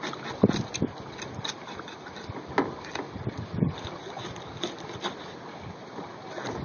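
A fillet knife working on a mullet on a towel: scattered soft scrapes and taps at irregular intervals, over faint wind hiss.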